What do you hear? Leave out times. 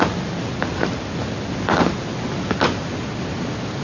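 Dog chewing a hard Nylabone chew bone: the teeth click and crack against it in sharp, irregular clicks, about eight in all.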